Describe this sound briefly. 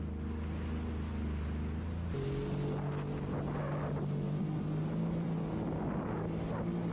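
Jet ski engine idling.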